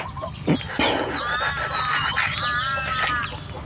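Chickens calling, with a drawn-out wavering call in the middle. A sharp knock sounds just under a second in, followed by a click.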